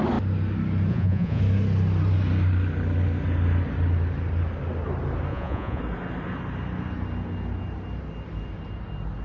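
Cars passing on a wet road: a loud rush as one goes by close at the start, then a low, steady engine hum that slowly fades away. The sound cuts off abruptly near the end.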